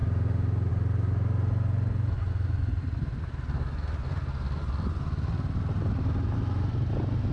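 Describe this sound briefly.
Honda CB500X parallel-twin engine running steadily while the motorcycle is ridden, heard from the rider's seat.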